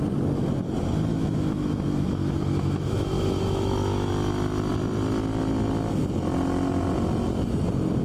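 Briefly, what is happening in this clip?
Motorcycle engine running at road speed, its pitch slowly rising and falling with the throttle, over a steady rush of wind noise.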